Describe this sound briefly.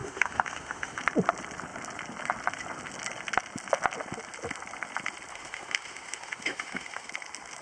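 Underwater sound heard by a submerged camera.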